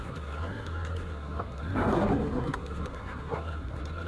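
Triumph Tiger 800's three-cylinder engine running low in second gear, engine braking down a loose rocky descent, with wind noise on the microphone. A brief louder rush of noise comes about two seconds in.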